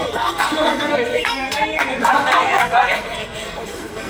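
A group of people chattering and talking over one another, with a few short sharp knocks in the middle.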